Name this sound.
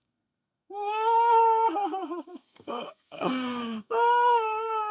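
laughter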